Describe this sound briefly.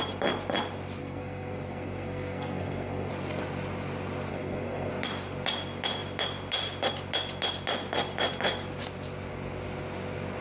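Flint blank being knapped with light, quick taps.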